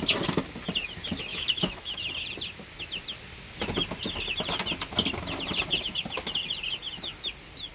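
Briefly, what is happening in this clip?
A brood of two-week-old chicks peeping constantly, many short falling peeps overlapping in quick runs, with bursts of wing flapping and scuffling.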